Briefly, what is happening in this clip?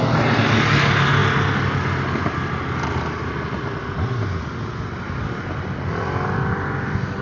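Single-engine turboprop of a Cessna 208B Grand Caravan EX amphibious floatplane running as the plane rolls and taxis past.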